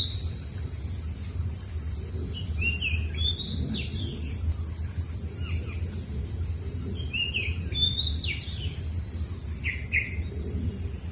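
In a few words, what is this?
bird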